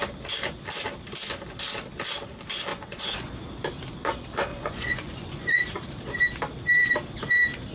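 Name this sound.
ratchet wrench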